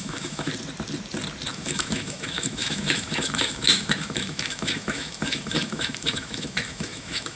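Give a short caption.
A small spoon stirring a thick paste of rice flour, milk powder and yogurt in a bowl: a steady run of soft, wet clicks and scrapes.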